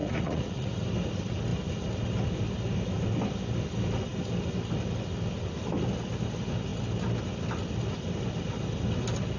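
A steady low engine-like hum, with a few faint clicks as a T15 Torx screwdriver turns out the taillight mounting screws.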